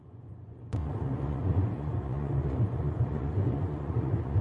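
Steady low rumble of a passenger train coach running along the track, starting abruptly about a second in.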